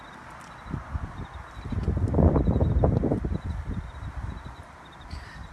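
A gust of wind buffeting the phone's microphone: a low, crackling rumble that builds about a second in, is loudest around the middle and fades away before the end.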